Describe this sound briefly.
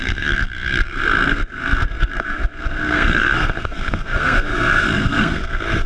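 Yamaha four-stroke dirt bike engine heard from on board while riding a dirt trail, revving up and easing off again and again as the throttle is worked, its pitch rising and falling.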